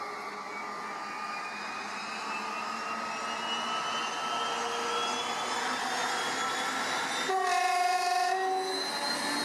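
2TE116 twin-section diesel locomotive accelerating hard under load, its engine note rising steadily in pitch and growing louder as it approaches. About seven and a half seconds in its horn sounds one blast, lasting about a second.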